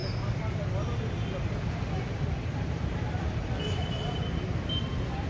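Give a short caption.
Road traffic at a busy junction.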